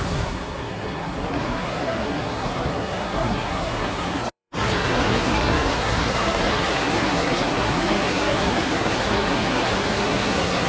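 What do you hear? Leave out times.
Steady rush of fast-flowing mountain stream water cascading over rocks.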